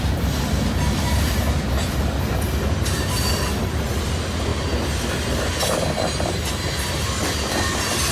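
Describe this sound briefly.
CSX mixed freight train rolling past: a steady rumble of steel wheels on the rails.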